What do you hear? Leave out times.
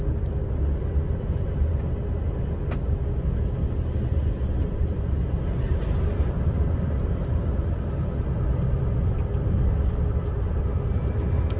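Motor vehicle driving slowly along a narrow country lane, heard from inside the cab.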